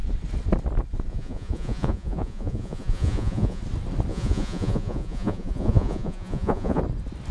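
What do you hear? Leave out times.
Freight train cars rolling past on the rails: a steady rumble with irregular knocks from the wheels, mixed with gusty wind buffeting the microphone.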